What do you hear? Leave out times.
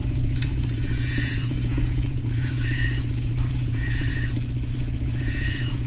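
Rod-turning motor humming steadily.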